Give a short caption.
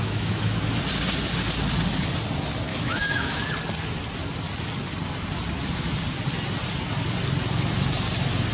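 Dry leaf litter rustling and crackling as monkeys scuffle and roll about in it, with a steady low rumble underneath.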